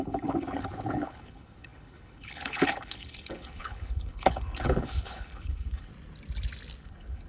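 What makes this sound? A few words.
scraping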